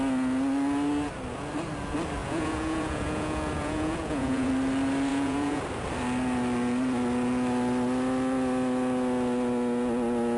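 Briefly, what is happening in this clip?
Honda CR125 two-stroke single-cylinder engine under way, holding a steady pitch for long stretches.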